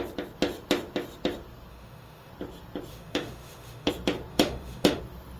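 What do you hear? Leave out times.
White chalk in a holder writing hanja characters and Korean on a green chalkboard: clusters of quick taps and short scratches, one per stroke.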